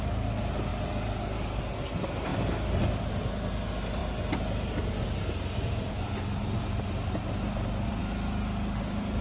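Off-road vehicle's engine running steadily at low speed on a rough dirt track, heard from inside the vehicle, with small rattles and a sharp click about four and a half seconds in.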